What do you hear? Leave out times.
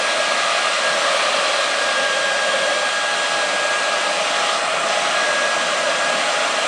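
Workman WindCore 15V cooling fans on a fan-cooled work vest running at their strongest setting: a steady whir of rushing air with a faint steady tone in it.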